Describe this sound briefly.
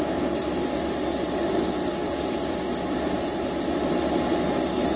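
Airbrush spraying red lacquer paint onto a plastic test piece.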